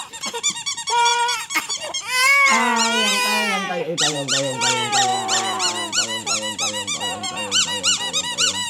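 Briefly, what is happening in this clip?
Rubber duck squeeze toy squeaked over and over in quick succession, almost without a break.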